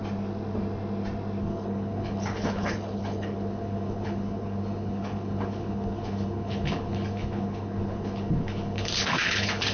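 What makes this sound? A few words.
cat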